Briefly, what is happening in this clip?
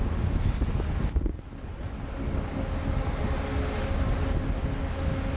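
Wind buffeting the microphone of a camera on a road bike at about 40 km/h, with road-bike tyres hissing on a wet road.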